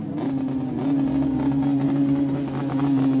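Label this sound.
motorcycle engine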